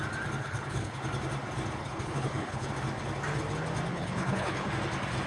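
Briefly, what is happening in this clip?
A Honda S2000 driving an autocross course through cones at a distance, its engine note rising and falling as it accelerates and slows.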